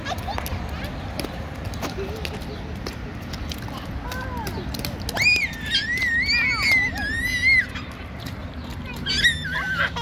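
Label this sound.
children playing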